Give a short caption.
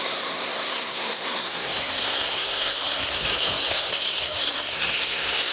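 A thick steak sizzling loudly in hot fat in a cast-iron pan.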